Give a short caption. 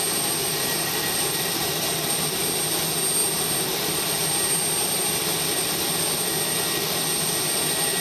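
F-16 jet engine running.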